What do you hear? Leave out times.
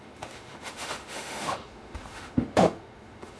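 Unpacking a Koolance GPU water block: the cardboard box opened and plastic bags and wrap crinkling against a foam tray, with scattered light knocks.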